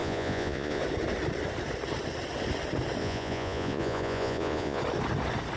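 Sea waves breaking and washing over shore rocks, a steady rushing surf, with wind buffeting the microphone.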